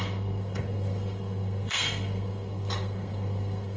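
A few short clicks from handling a plastic syrup bottle on a kitchen counter, the loudest a sharp plastic snap about two seconds in, over a steady low hum.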